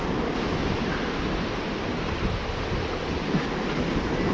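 Ocean surf breaking and washing up a sandy beach, a steady rushing hiss, with wind on the microphone.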